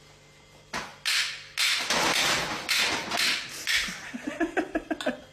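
Paper bag crinkling loudly in several bursts as a cat scrambles around inside it and out, followed by a quick run of light taps near the end.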